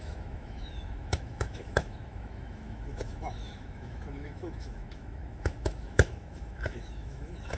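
Boxing gloves smacking into focus mitts in quick punch combinations: three sharp smacks about a second in, a couple of lighter ones near the middle, then another quick run of three, the last the loudest, and one more near the end.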